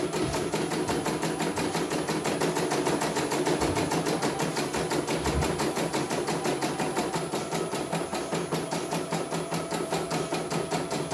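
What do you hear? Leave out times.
CNY E900 portable computerized embroidery machine stitching a design on hooped fabric: a fast, even needle clatter that keeps up steadily.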